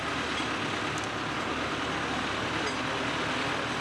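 A wheeled tractor's diesel engine running steadily under load as its front blade pushes and levels soil.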